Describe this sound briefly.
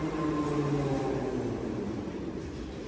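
Metro trains at a station platform.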